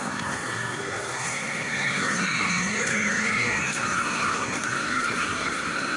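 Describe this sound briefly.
Aerokinetix Yak 55M Pro radio-controlled aerobatic model plane flying overhead, its motor and propeller whining. The pitch rises and falls over and over, and the sound swells and fades as the plane hovers nose-up and makes low passes.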